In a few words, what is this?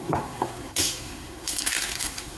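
frying pan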